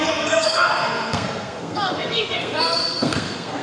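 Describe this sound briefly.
Basketball game in an echoing gym: a ball bouncing on the hardwood court and indistinct shouting from players, coaches and spectators.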